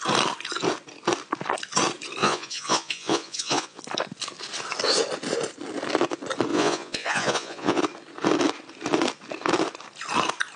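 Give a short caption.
Hard ice being bitten and crunched between the teeth.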